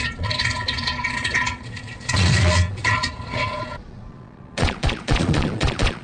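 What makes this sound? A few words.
sound effect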